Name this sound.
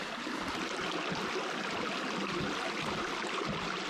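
creek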